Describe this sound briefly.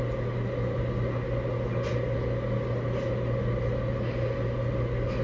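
Steady white-noise hum, a constant low drone with a few thin steady tones over it, with faint scattered clicks here and there.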